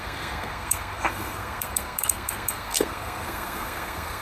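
Small metal clicks and taps as the clutch cable's end fitting is worked into the recess of an aftermarket clutch lever, a string of sharp ticks mostly between one and three seconds in, over a low steady hum.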